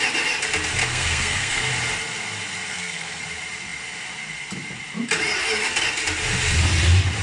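Dodge Ramcharger's V8 starting up and running, its sound growing deeper and louder near the end as it revs. This is the first start after new pushrods and rocker shafts were fitted to cure a valve-train tick.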